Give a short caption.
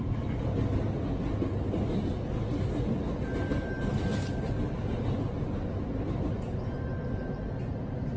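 Interior running noise of a JR East E231-800 series electric commuter train.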